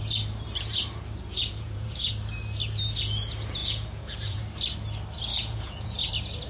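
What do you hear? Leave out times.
Garden songbirds singing, with rapid trills and chirps.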